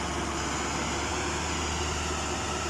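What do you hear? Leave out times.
Hamm 311 single-drum roller's diesel engine running steadily as the roller drives off, its sound slowly fading as it moves away. The roller is moving under its own power with its drive crown newly refitted.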